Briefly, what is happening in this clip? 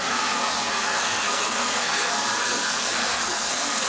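Bulleid West Country Pacific steam locomotives standing with a steady loud hiss of escaping steam.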